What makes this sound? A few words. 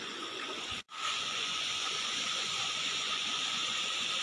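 stream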